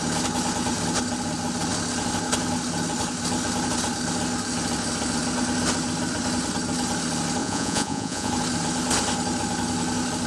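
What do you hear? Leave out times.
A motorized bicycle's small two-stroke kit engine idling steadily with the bike standing still, a few sharp clicks sounding over it.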